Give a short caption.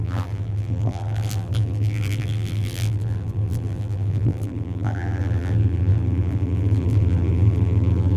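Pickup truck engine idling steadily.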